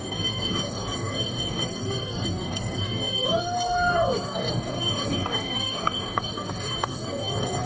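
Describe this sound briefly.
A cable car bell rung in a fast, rhythmic bell-ringing routine, with rapid strikes over the bell's steady ringing tones throughout.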